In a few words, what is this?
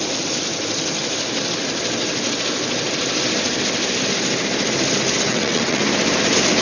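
helicopter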